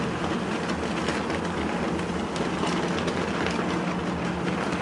equipment used: Nagra Ares MII
National flags flapping in the wind outside the Stade Olympique
QC, Canada, June 2008